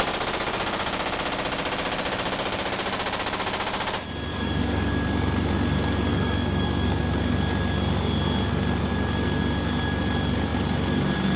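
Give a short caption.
GAU-21 .50-caliber machine gun firing long, sustained bursts from the rear ramp of a CH-53K King Stallion helicopter.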